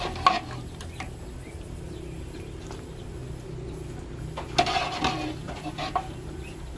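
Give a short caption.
Light clinks of a pot and utensils as porridge is dished up.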